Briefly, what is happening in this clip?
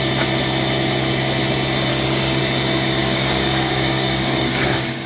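Compressed air hissing from a blow gun as it blasts dust out of an upright vacuum cleaner, over the steady hum of the air compressor running.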